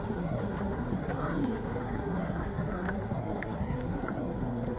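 A drink dispenser pours liquid into a paper cup over the ship's steady low engine rumble, with a short high beep about once a second.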